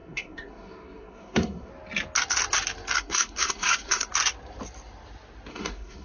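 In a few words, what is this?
pepper grinder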